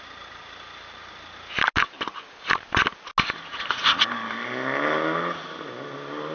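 Rally car engine accelerating hard: its pitch rises, drops once at a gear change, then rises again. Before it come several loud, sharp cracks in quick succession.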